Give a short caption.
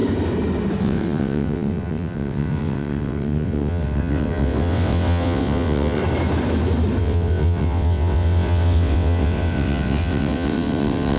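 Freight cars of a mixed freight train rolling past close by: a steady rumble and clatter of wheels on the rails.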